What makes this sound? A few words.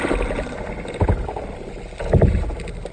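water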